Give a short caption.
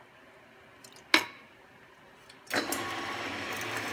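Benchtop drill press running as a number 36 bit drills screw holes in an aluminum block, with a steady motor sound.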